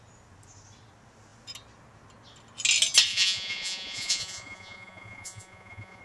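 A coin dropped through the slot of a small metal offering box, clattering loudly inside for about a second and then ringing with a thin high tone that slowly fades.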